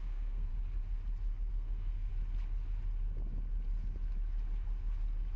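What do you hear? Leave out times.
A large container ship and its harbour tug moving slowly past close by: a loud, steady low rumble with water washing, heavily overlaid by wind buffeting the microphone.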